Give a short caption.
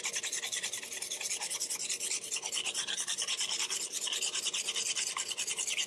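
Graphite lead of a Faber-Castell 9000 HB pencil rubbed rapidly back and forth on a sandpaper pad to sharpen its point.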